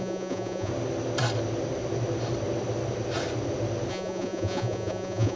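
Hobby knife blade cutting along the edge of a thin vacuum-formed plastic sheet: faint short scratches about once a second, the loudest about a second in.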